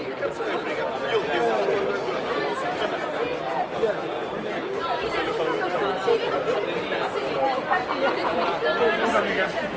L'Aquila, Piazza Chiarino - 2017-06-08 05-Pzza Chiarino
L'Aquila AQ, Italy